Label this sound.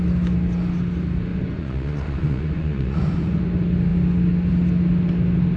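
machine hum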